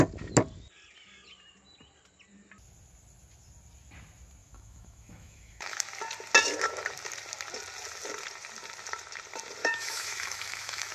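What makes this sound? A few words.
mortar and pestle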